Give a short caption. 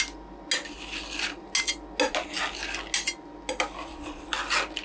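Two metal spatulas chopping and scraping on the steel cold plate of a rolled-ice-cream machine, cutting chocolate lentils into a white chocolate ice cream base. Sharp metallic clacks come at irregular intervals.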